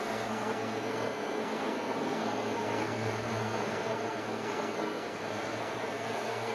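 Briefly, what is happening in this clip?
Pest-control fogging machine running with a loud, steady, unbroken drone while it fills the corridor with insecticide fog.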